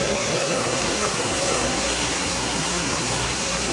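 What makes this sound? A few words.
machinery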